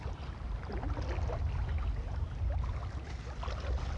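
Seawater sloshing and splashing in irregular strokes as legs wade through knee-deep shallows, with a steady low wind rumble on the microphone.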